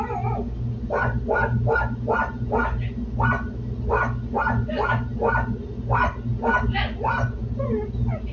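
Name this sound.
dog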